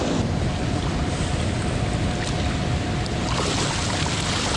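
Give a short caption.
Fast-flowing river water rushing below a dam, with wind buffeting the microphone.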